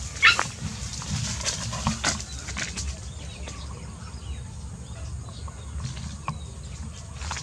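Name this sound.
dog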